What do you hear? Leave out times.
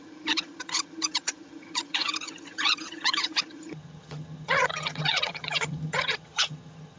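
A sound-designed film soundtrack.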